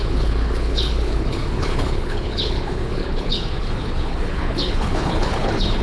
Small street, Bird sounds, Traffic Sound
Yuchi Township, 131縣道322-352號, 18 May